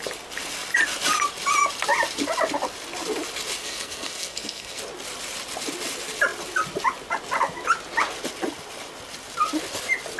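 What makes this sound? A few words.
puppy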